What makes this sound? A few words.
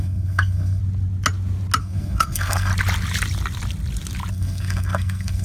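water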